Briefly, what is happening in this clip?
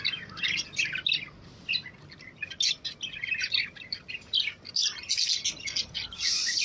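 Budgerigars chirping and chattering in quick, short, high calls.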